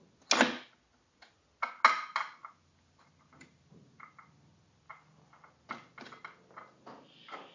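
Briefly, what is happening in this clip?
Metal clicks and knocks of the exhaust camshaft, its sprocket and the timing chain being handled and seated in a KTM 390 engine's aluminium cylinder head.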